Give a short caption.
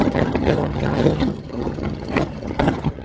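Mountain bike riding over a rough, stony trail: steady tyre and ground noise with many small knocks and rattles from the bike.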